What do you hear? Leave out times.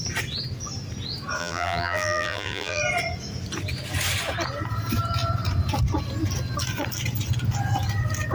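Chickens clucking around a farmyard, with scattered short calls throughout.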